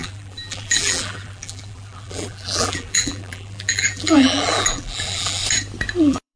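Metal forks clinking and scraping against glass bowls while noodles are eaten, in light, scattered clicks.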